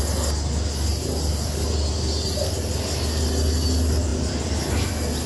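A high-pitched insect trill, coming in long pulses with short breaks, over a steady low rumble.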